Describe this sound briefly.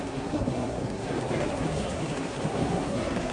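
A flock of birds calling, honking like geese, over a steady rushing noise like surf.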